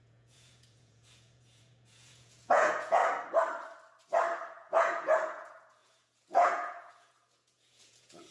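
An Aussiedoodle puppy play-barking at a small remote-control toy car: seven sharp barks from about two and a half seconds in, three in quick succession, three more, then a single one, over a steady low hum.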